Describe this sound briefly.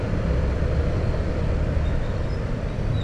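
Motorcycle on the move in town traffic: steady engine and road noise with heavy low rumble.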